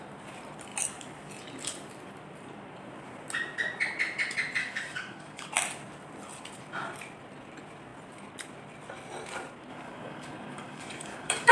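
Potato chips being bitten and crunched straight off plates without hands, heard as scattered sharp clicks and crackles. A short muffled voice comes about three and a half seconds in, and a loud burst of voice near the end.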